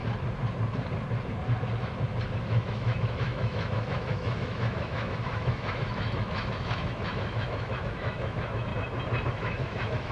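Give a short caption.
Baldwin 2-8-2 Mikado steam locomotive working a freight train past: steam exhaust and hiss, with the wheels of empty coal hopper cars clattering over the rail joints.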